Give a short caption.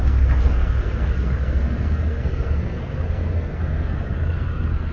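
City intersection traffic on a wet road: car and truck engines running and tyres hissing on wet asphalt.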